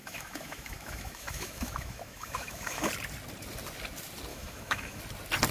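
Splashing and rustling as a hooked rohu is hauled out of shallow water onto the bank. Near the end come a few sharp thumps as the landed fish flops on the bare dirt.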